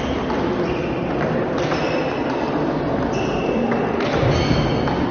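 Table tennis rally: the ball clicks off the rackets and the table roughly once a second, several hits leaving a short, high ringing ping.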